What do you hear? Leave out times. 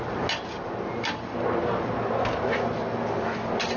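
Metal bench scrapers clanking and scraping repeatedly on a flat steel griddle as stir-fried rice noodles are turned and lifted, over a steady sizzle of sauce on the hot plate.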